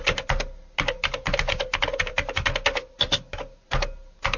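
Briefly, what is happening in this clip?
Rapid keystrokes on a computer keyboard, typing in quick runs with a couple of short pauses.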